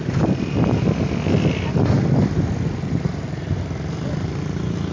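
A small engine running steadily close by, with a few short knocks over it in the first two seconds.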